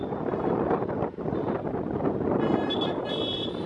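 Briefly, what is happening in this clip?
Wind buffeting the microphone over road and engine noise from a moving two-wheeler, with several high-pitched horn toots.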